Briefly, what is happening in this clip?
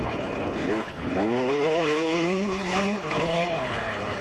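2003 Yamaha YZ125's 125 cc single-cylinder two-stroke engine revving hard under way, its pitch climbing and falling with throttle and gear changes.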